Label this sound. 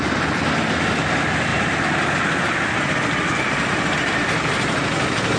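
engine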